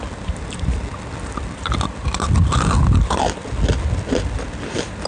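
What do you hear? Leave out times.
Close-miked biting and crunching of dry, roasted dark chunks: a string of sharp crackling crunches over low chewing.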